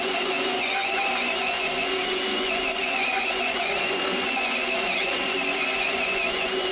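Makita cordless drill driving a bimetal hole saw through a steel tube with a 4 mm wall: steady motor whine under load with the teeth grinding and a wavering high squeal from the cut. It stops abruptly shortly before the end.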